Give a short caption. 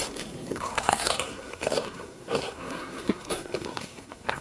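Close-miked crunching and chewing of crisp food: a dense run of sharp, crackly bites and chews.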